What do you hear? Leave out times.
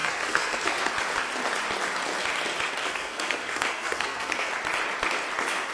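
Audience applauding.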